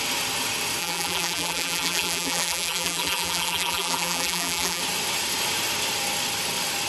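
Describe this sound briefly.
A sawmill's band saw ripping a thick teak beam lengthwise, the blade running steadily in the cut with a dense mechanical rasp.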